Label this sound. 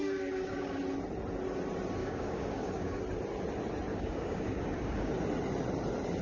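subway train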